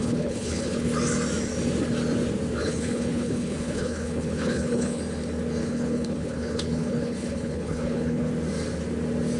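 Bedding rustling softly every second or two as a sleeping bag and comforter are pulled up and settled, over a steady low hum. Two faint clicks about six seconds in.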